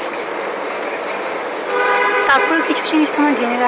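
A steady horn-like tone with several overtones sounds about halfway through and holds for about a second, with a sharp click in the middle of it. A few short, low, voice-like sounds follow near the end.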